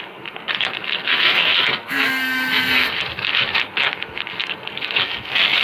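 Thin plastic carrier bag rustling and crinkling as snack packets are handled and pulled out of it. About two seconds in, a steady pitched tone sounds for about a second.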